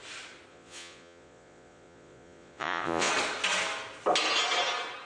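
Two ringing metallic clanks from a length of steel EMT conduit being handled against the floor and wall, the first about three seconds in and the second a second and a half later. Each strike rings on and fades over about a second.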